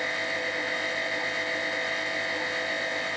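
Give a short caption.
CNC-converted Optimum BF20L milling machine: the spindle motor turning at 3000 rpm with a steady high whine.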